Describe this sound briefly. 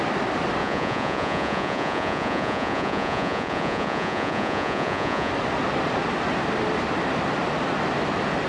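Steady rushing of river water pouring over a low weir: a loud, even hiss with no breaks.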